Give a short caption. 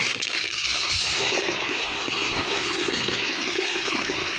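A stream of water from a garden hose splashing onto cabbage seedlings in plastic trays and the soil around them.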